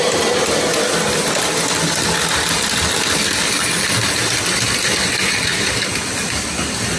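Plarail Advance toy trains running on plastic track: the small electric motors whir steadily and the wheels make rapid, irregular clicks over the rail joints.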